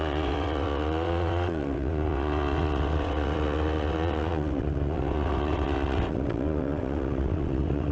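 KTM Duke 390's single-cylinder engine, fitted with an aftermarket BlackWidow exhaust, pulling hard through the gears. The revs climb, drop at upshifts about one and a half and four and a half seconds in, then hold fairly steady and ease off slightly near the end.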